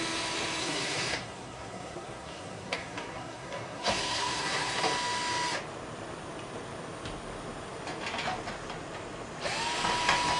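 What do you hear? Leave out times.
Cordless drill/driver with a quarter-inch nut-driver bit backing out the screws of a dishwasher's lower kick panel.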